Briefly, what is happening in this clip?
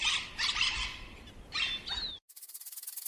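Budgerigars chattering.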